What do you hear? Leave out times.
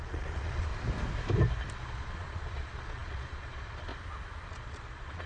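A Kanto Railway diesel railcar passing.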